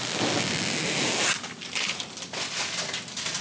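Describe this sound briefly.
Clear plastic protective film being peeled off a touchscreen, a continuous crinkling crackle.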